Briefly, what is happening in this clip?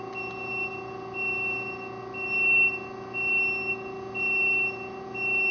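Steady hum of the JMT WL-460DSAR double miter band saw's running machinery.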